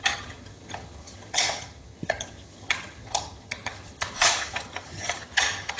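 Hard plastic clicks and rattles from a Nerf blaster being worked by hand as a snap-on part is pushed and lined up on it; scattered sharp clicks come about a second apart.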